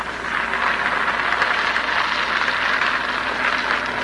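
A steady rushing noise, like a vehicle running.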